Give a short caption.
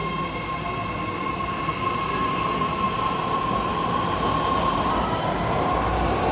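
BART Fleet of the Future electric train pulling out of a station.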